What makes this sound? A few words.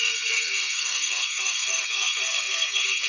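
angle grinder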